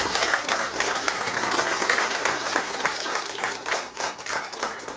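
Audience applauding, a dense mass of handclaps that stops abruptly near the end.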